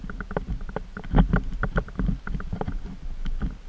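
Body-worn camera moving along a dirt trail: irregular thumps and crunches, a few a second, over a low rumble of handling and movement noise.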